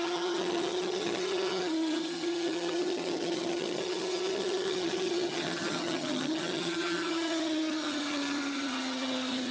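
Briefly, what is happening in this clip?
Honda CBR1000RR's inline-four engine heard from on board, accelerating hard through the gears with wind rushing past.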